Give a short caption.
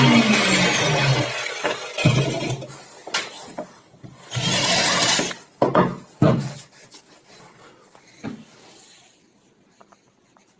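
An angle grinder fitted with a sanding disc winds down.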